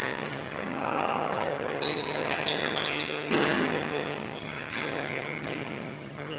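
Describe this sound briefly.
Table tennis ball ticking off paddles and the table in quick rallies.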